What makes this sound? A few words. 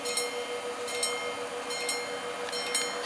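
level crossing bell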